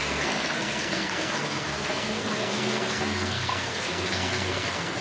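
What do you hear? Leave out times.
Water pouring from several spouts into a stone basin, a steady splashing.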